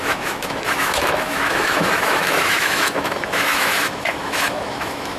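Gloved hand brushing and pressing loose potting compost level in a plastic pot, a soft gritty rustle with a few light knocks.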